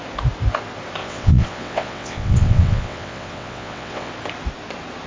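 Chalk writing on a chalkboard: a few soft knocks and faint scattered clicks as the chalk strikes and scrapes the board.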